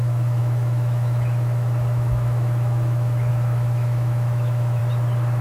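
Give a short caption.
Low, steady drone of an approaching diesel-electric coal-train locomotive working under load.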